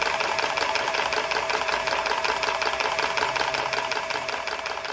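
A rapid, even mechanical clatter of about nine clicks a second from a small wooden blacksmith automaton working its hammer mechanism. It fades out near the end.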